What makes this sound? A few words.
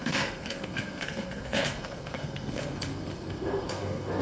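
handling noise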